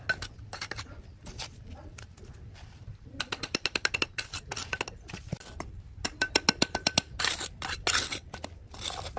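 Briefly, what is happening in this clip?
A steel bricklaying trowel scraping mortar and tapping bricks as they are bedded.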